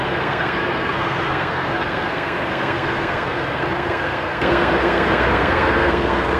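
Boeing 747-8 freighter's four GEnx jet engines running as it taxis: a steady rumble with a faint whine. About two-thirds of the way in the sound suddenly gets louder and deeper.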